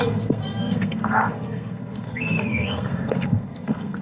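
Street sounds on a busy pedestrian walkway: faint snatches of passers-by's voices, scattered sharp clicks, and a single high-pitched call that rises and then holds about two-thirds of the way through.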